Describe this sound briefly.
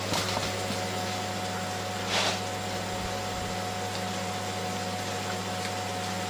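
Steady low kitchen hum.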